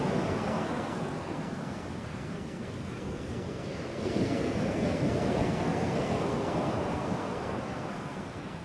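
Ocean surf: a steady rushing noise that swells and eases every few seconds.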